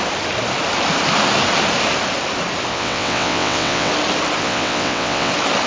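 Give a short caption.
Steady wash of sea surf on a rocky shore, swelling and easing slowly.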